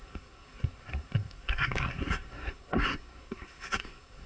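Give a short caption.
Handling noise on a handheld camera's microphone.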